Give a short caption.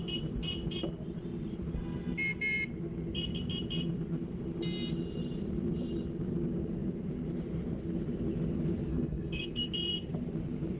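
Dense city road traffic.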